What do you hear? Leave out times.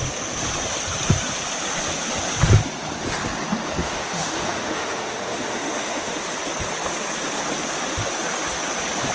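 Shallow, clear creek water running over a stony riffle: a steady rush of flowing water.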